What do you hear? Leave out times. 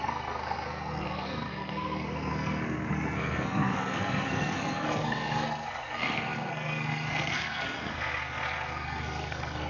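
Petrol-engined Lumag RP 1400 PRO vibratory plate compactor running on loose gravel, its single-cylinder engine and vibrating plate making a steady hum.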